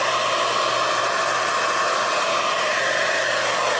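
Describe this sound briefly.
Handheld hair dryer running steadily, its air rushing out close over wet acrylic paint to blow it into a bloom. The tone shifts slightly as the dryer is moved.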